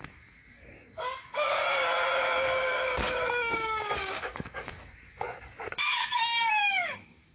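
Rooster crowing twice: a long crow of about three seconds that drops in pitch at its end, then a shorter crow that sweeps downward. A sharp click cuts through the middle of the first crow.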